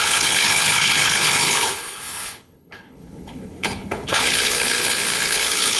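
Cordless impact driver on high speed hammering a long screw into wood. It stops about two seconds in, a few light clicks follow, and it starts hammering again a little past four seconds in.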